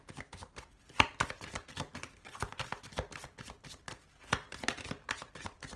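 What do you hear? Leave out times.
A deck of fortune-telling cards shuffled by hand, in runs of rapid card-on-card flicks broken by short pauses.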